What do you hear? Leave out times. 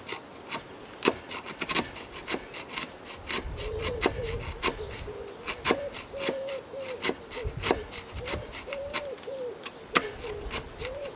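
A hand blade paring chips out of soft pallet wood: a run of sharp, irregular cutting clicks and scrapes as the cut is worked deeper.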